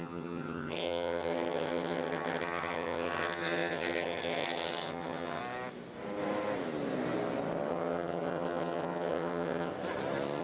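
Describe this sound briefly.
Several race-tuned scooter engines, Yamaha Mio J automatics among them, revving hard at once as they accelerate and brake through corners. Their pitch rises and falls again and again, with more than one engine heard together.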